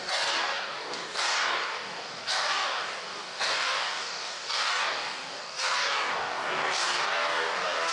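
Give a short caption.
Nickel Plate Road 765, a 2-8-4 Berkshire steam locomotive, working at low speed as it pulls away with its train.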